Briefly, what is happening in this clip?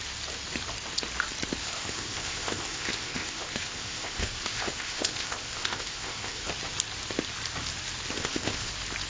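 Waterfall: a steady rush of falling water, dense with small splashes and drips, over a low rumble.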